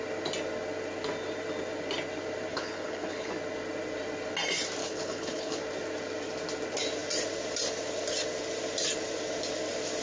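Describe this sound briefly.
Spatula scraping and clinking against a wok as sliced green chilies and meat are stir-fried, with a sizzle and a steady hum underneath.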